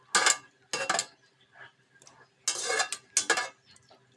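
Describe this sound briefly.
Metal kitchen tongs clinking and rattling against a wire-mesh strainer and plate, in a string of short separate clatters.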